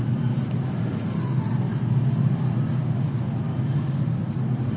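Steady low background hum, with faint scratching of a ballpoint pen writing on notebook paper.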